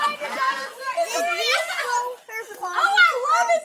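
Several high-pitched voices, children's among them, talking and exclaiming over one another in excited chatter.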